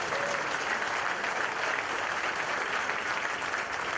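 Steady applause from a group of people clapping.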